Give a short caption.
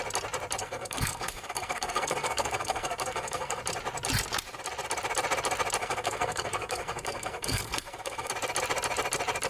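1.5 hp Ideal air-cooled hit-and-miss engine running after a cold start.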